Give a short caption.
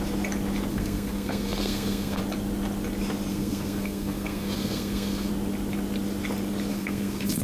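A person quietly chewing a mouthful of orange pistachio friand, a small almond-style cake topped with pistachios, with faint small crunches over a steady low hum.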